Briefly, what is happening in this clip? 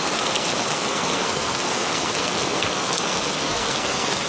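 Heavy rain falling steadily, a dense hiss of countless drops splashing.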